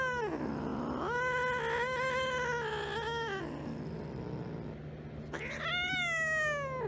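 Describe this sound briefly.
Domestic cat yowling: a series of long, drawn-out meows.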